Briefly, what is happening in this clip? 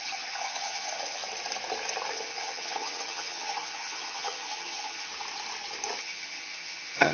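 Water poured in a steady stream from a jug into a pot of sautéed rasam paste, splashing into the hot mixture and sizzling; this is the water added to the fried rasam base.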